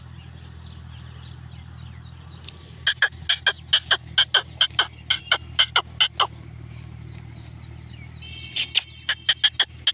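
An animal giving a rapid run of short, sharp, high calls, about four a second. The calls begin a little past the middle, last about three seconds, and start again near the end. Under them is a low, steady hum.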